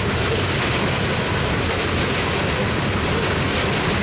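Freight train of coal gondolas rolling past: a steady, loud noise of steel wheels running on the rails.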